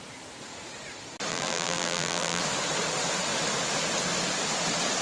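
Rushing water of a small stream waterfall cascading over rocks into a pool, a steady rush. About one and a half seconds in it turns suddenly louder and fuller, as the close pour of the cascade.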